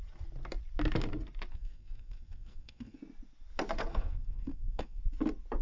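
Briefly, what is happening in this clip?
Cordless drill with a 7/8-inch hole saw whining as it cuts through the bottom of a plastic bucket.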